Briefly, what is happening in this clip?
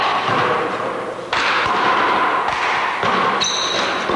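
Rubber handball being struck by hand and smacking off the wall and wooden gym floor in one-wall handball rallies, a run of sharp impacts that echo in the hall, with sneakers squeaking on the hardwood.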